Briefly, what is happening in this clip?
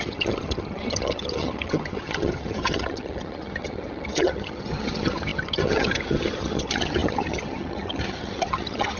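Shallow river water splashing and sloshing as a caught fish is handled into a keeper bucket standing in the water.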